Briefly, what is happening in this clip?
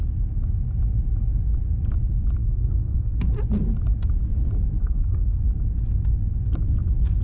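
A car driving, heard from the car itself: a loud, steady low rumble of engine and road noise, with a faint steady whine and scattered small clicks and rattles.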